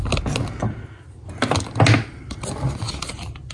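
Scattered light clicks and knocks of small parts and tools being handled on a metal-and-wood workbench, with one louder knock about two seconds in.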